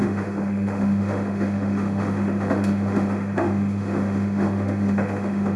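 Daewoo DWD-FT1013 front-loading washing machine in its wash cycle: the drum turns with a steady low hum while wet laundry tumbles and water sloshes inside, with irregular soft knocks and splashes.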